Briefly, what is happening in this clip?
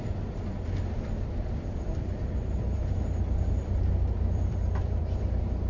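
Steady low road and engine rumble heard from inside a vehicle's cab while cruising at highway speed.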